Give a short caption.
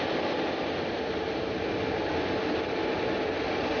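Jet airliner engines running at a steady level: an even rumble and hiss with a faint whine.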